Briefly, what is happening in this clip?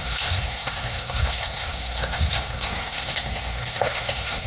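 Sliced ham and bread frying in oil in a nonstick pan.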